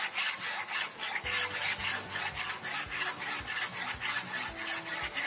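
A rough hand file scraping back and forth across a metal plate clamped in a vise, in steady repeated strokes about three a second. The plate's surface is being filed clean of rust to prepare it for butt welding.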